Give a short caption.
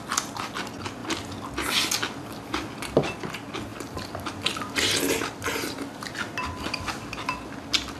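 Two people eating: spoons clicking against glass bowls and plates, slurping of cold cucumber soup and chewing of crunchy raw young radish bibimbap, in many short, irregular sounds over a steady low hum.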